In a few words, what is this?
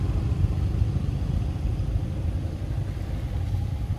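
vehicle engine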